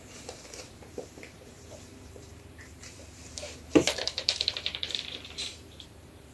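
Oriental kittens' claws scratching and scrabbling on a woven rug as they wrestle: a few faint scratches, then about halfway through a sharp click and a quick run of light ticks lasting a second or two, otherwise near silence.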